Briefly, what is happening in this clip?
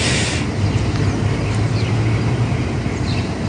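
Outdoor ambience.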